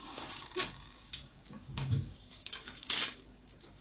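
Mealtime eating sounds: a child chewing, with light clicks and taps of chopsticks and dishes, the sharpest click about three seconds in.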